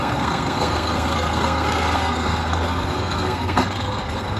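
Coal forge with its air blower running, a steady hum under the rush of the fire. A single light clink comes near the end as tongs work in the coals.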